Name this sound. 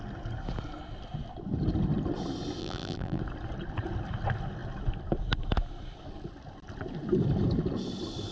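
scuba regulator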